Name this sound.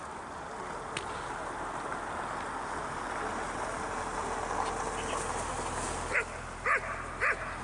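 dog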